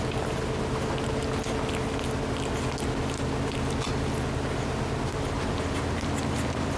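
Nursing puppies suckling at their mother's teats: faint, scattered wet clicks and smacks, with one louder click about four seconds in, over a steady low hum.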